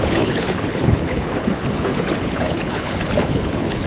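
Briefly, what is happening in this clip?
Steady wind noise rushing over the microphone, with choppy water lapping around a bass boat.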